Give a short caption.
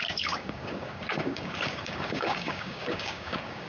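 Water dripping and splashing from a horse's muzzle back into a plastic stock tank as it lifts its head from drinking.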